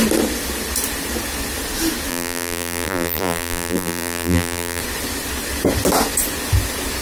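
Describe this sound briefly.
Hard leather cricket ball bouncing on a tiled floor and striking a wooden cricket bat during batting practice.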